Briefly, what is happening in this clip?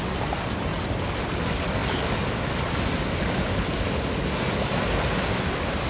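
Small waves breaking and surf washing over sand in the shallows: a steady rushing noise.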